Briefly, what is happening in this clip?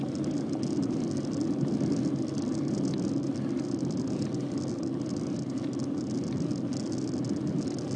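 Steady wind and tyre noise from a bicycle rolling along an asphalt road.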